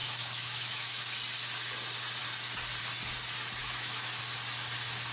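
Bone-in steak sizzling steadily in a hot ridged grill pan as it sears, with a steady low hum underneath.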